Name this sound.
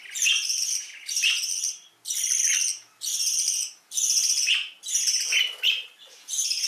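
budgerigar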